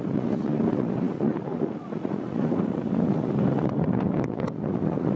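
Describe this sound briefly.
Wind buffeting the phone's microphone while riding a 50cc moped along the street, with the moped's small engine running underneath.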